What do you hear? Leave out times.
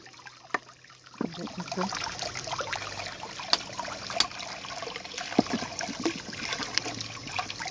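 Water running from a hose over raw rabbit meat as it is rinsed by hand, splashing into a steel bowl of water, with many scattered sharp clicks.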